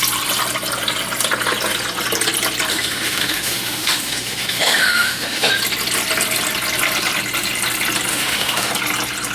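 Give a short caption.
Keurig B140 coffee maker brewing, a steady stream of hot coffee running into a cup.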